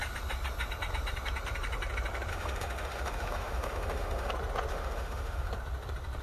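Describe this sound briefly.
16mm-scale garden railway model trains running on the track: a steady rattle of small wheels clicking over the rails, with hiss.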